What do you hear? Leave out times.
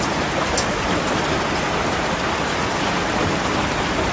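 Steady rain falling, with scattered individual drops tapping sharply through it.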